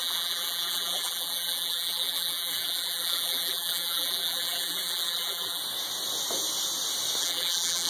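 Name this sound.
pressure washer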